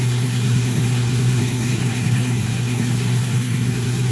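2004 Ford Mustang GT's V8 engine idling with a steady low hum.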